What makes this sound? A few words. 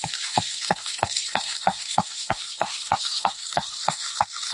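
mortar and pestle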